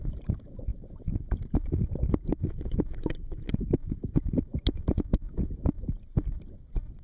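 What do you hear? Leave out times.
River water rushing and gurgling over the camera's microphone as it is held in and at the surface.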